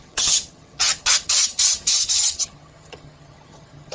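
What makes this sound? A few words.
spray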